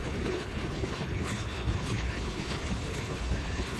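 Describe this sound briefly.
Tank cars of a Norfolk Southern freight train rolling steadily past close by: a continuous heavy rumble of steel wheels on rail, broken by irregular sharp clacks as the wheels cross rail joints.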